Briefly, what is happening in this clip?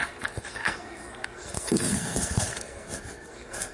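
Handling noise from a phone being pushed and rubbed among cans and jars on a pantry shelf.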